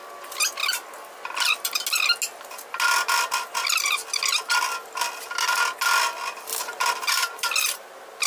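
A 16-gauge steel strip scraping and clattering against a manual sheet metal brake as it is slid in and lined up, a string of short irregular metal scrapes with a faint ringing note.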